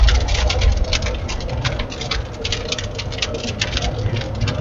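Large raindrops pattering irregularly on a moving vehicle, many quick taps a second, over the low rumble of the car on the road.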